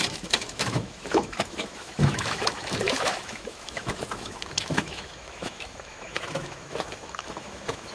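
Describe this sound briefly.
Footsteps and thumps of someone stepping out of a small boat onto rock and walking across it.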